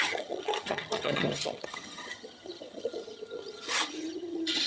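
Short metallic clinks and rattles from a wire grill basket being handled on a wooden board, with a bird cooing.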